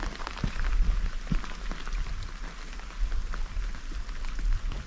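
Light rain falling, faint, with scattered drops ticking at irregular intervals.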